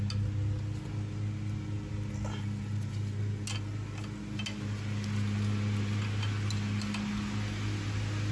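Steady low hum of a running machine, with a few sharp metal clicks from a hand wrench and bolts around the middle.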